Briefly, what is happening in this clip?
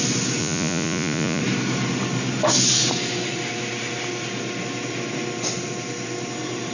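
Car wash machinery running with a steady mechanical hum. Short hissing bursts come over it several times.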